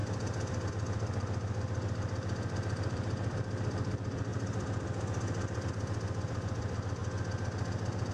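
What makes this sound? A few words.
locomotive engine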